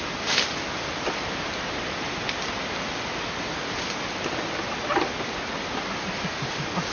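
Steady outdoor hiss with a few short, light rustles and wooden knocks as a small wooden birdhouse is handled and hung against a tree trunk.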